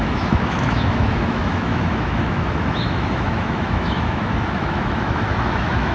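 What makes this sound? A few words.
street traffic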